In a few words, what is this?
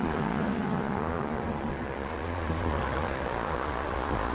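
road traffic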